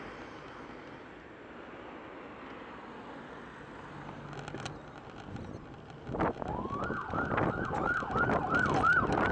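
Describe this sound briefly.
Riding noise from an Azonic B-52 full-suspension mountain bike.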